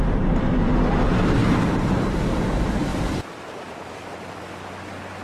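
Truck tyres ploughing through shallow floodwater, water rushing and spraying off the front wheel. The rush is loudest about one and a half seconds in, then drops suddenly to a quieter steady wash.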